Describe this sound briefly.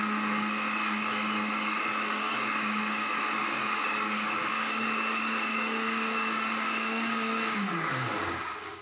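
A small electric motor running at a steady pitch.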